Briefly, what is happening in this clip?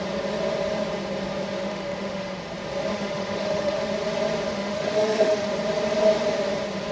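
Monroe Reservoir's lake drain outflow: a steady, slightly wavering humming drone over an even rushing hiss.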